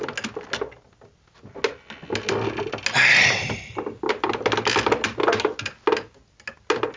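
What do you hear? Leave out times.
Rapid, irregular clicking and tapping, like typing.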